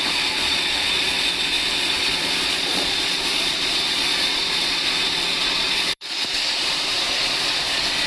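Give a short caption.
A large electric band saw running steadily, a high whine over hiss, while ripping a log of timber into planks.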